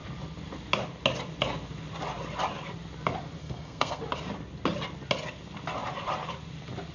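A spatula scraping and knocking against a wok as chopped napa cabbage, tofu and egg are stir-fried, over a light sizzle. The scrapes come irregularly, roughly one every half second to second.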